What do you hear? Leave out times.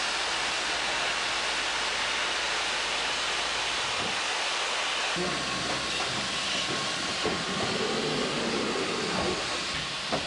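A steady, loud hiss that starts abruptly.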